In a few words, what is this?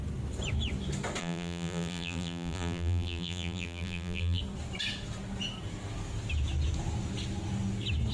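chicken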